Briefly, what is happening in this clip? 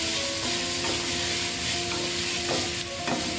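Diced potato, carrot and onion frying in a non-stick pot, sizzling steadily, while a spatula stirs them with scattered scrapes and knocks against the pan.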